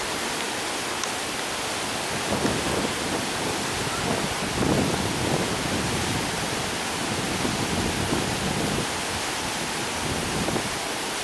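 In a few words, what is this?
river rapids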